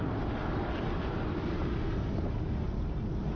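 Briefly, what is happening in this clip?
Steady wind rumble and riding noise on the microphone of a GoPro carried on a moving fixed-gear bicycle.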